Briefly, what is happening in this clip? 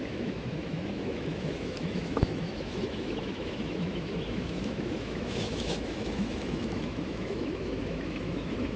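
Steady rushing outdoor ambient noise.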